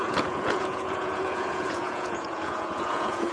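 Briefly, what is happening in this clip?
Sur-Ron X electric dirt bike's motor whining as it rides along a dirt trail, its pitch wavering a little with speed over tyre and drivetrain noise. A few sharp clicks and knocks.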